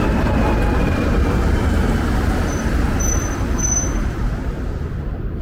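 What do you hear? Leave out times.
Montreal Metro Azur rubber-tyred train running, its faint motor whine sliding down in pitch as the rumble fades.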